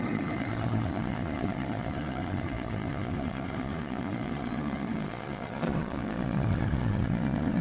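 Boat engine idling steadily with a low hum. One sharp click about five and a half seconds in, after which the engine sounds a little louder.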